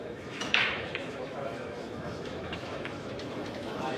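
A single sharp clack of pool balls striking each other about a second in, with fainter clicks just before and after it, over the murmur of a crowd in a large hall.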